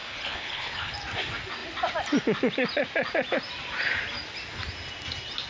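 A farm animal calling about one and a half seconds in: a quick run of about eight short notes, each falling in pitch, over faint outdoor background.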